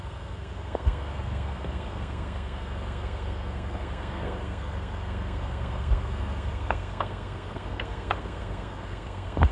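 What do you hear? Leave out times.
Steady low hum and hiss of an old film soundtrack, with scattered faint clicks and knocks.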